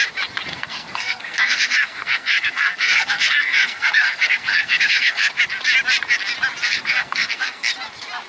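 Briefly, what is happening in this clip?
A flock of barnacle geese calling continuously: a dense chatter of many short, yapping honks.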